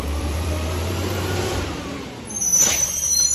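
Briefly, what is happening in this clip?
LNG automated side-loader garbage truck working: its engine revs up and down in spells to drive the lift-arm hydraulics as the arm dumps and grabs yard-waste carts.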